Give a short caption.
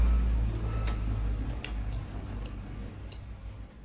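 Close-up eating sounds: wet squishing of fingers in dal and rice, with scattered small clicks.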